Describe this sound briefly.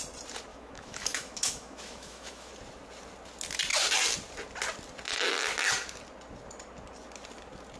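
Clear packing tape pulled off the roll in several short rips, with bubble wrap crinkling and scissors cutting the tape.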